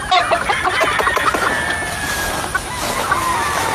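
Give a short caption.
Gamefowl roosters in wire pens crowing again and again, several long crows one after another.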